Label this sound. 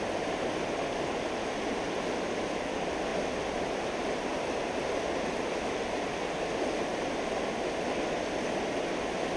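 river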